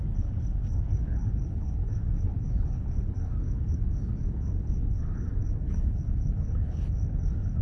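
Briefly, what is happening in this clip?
An insect trilling steadily in fast, even high-pitched pulses over a steady low outdoor rumble.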